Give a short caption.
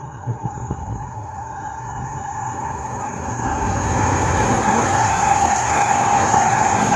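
Koleje Małopolskie 45WE electric multiple unit approaching and passing at speed.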